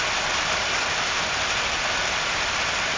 Sound effects > Natural elements and explosions
Thunderstorm with moderate level rain falling onto a metal roof with overflowing gutters dripping onto cement and coy mats. Recorded with a Zoom H6.